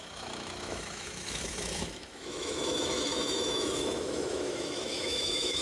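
A hollow-chisel mortiser boring a square mortise into a cypress armrest, then, about two seconds in, a bandsaw running steadily and louder as it cuts a curve through the cypress board.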